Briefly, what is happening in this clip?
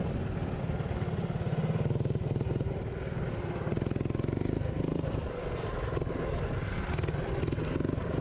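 Performance mini bike's small single-cylinder engine running as it is ridden.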